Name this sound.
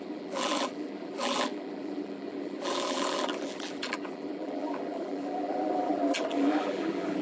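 sewing machine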